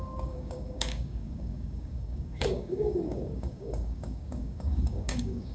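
Hair-cutting scissors snipping through short hair in a few sharp separate cuts, with fainter snips and clicks between them, as the ends are texturized.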